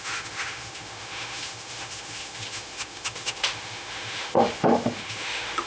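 Salt pinched and sprinkled from a small earthenware dish onto cauliflower in a pan, a faint rustle with a few light ticks, then two dull knocks about four and a half seconds in as dishes are handled on a wooden table.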